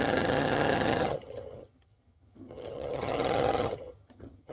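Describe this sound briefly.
Electric domestic sewing machine stitching a seam through layered cotton quilt pieces in three steady runs with brief stops between them.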